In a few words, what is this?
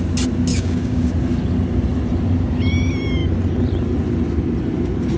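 cat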